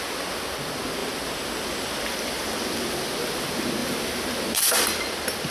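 Gamo CFX .177 underlever spring-piston air rifle firing, with the pellet striking a steel storm lighter and knocking it off its ledge: two sharp cracks in quick succession about four and a half seconds in, then a faint click.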